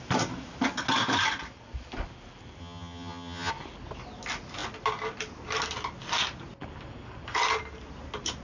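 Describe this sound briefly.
Irregular knocks and clicks of things being handled at a wooden bedside cabinet.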